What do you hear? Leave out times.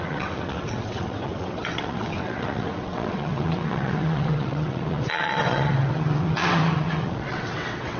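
Stainless-steel kitchen utensils clinking a few times with a sharp ring.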